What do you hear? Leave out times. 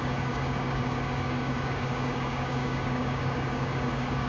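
Steady whirring hum of a running desktop PC's cooling fans, with a low drone and a few faint, steady whines above it.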